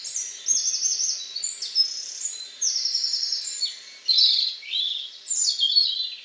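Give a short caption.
A small red-breasted songbird singing.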